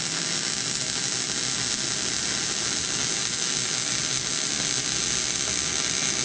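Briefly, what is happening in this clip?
MIG welding arc crackling steadily as beads are laid on a steel mower deck bracket, filling a crack that was ground out.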